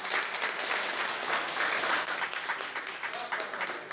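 A crowd applauding, with dense, irregular clapping and voices mixed in.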